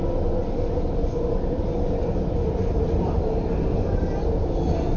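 Running noise heard inside a moving MTR Tuen Ma Line C-train passenger car: a steady rumble of wheels on rails with a steady hum over it.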